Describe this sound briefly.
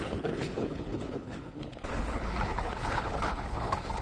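Scattered knocks and rustling of people moving about.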